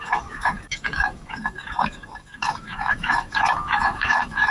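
Steel spoon stirring a flour-and-water paste in a glazed clay bowl: faint, quick, repeated scrapes and taps against the bowl. The flour is being beaten smooth so that no lumps form, ready to thicken nihari.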